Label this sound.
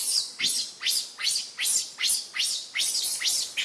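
chirping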